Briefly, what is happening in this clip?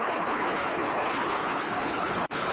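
Steady road traffic noise: an even, continuous rush of vehicles with no distinct events.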